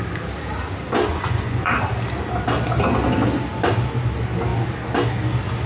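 Silicone spatula stirring a thick milk mixture in a nonstick kadhai, with about five light knocks and scrapes against the pan spaced roughly a second apart, the loudest about one and a half seconds in.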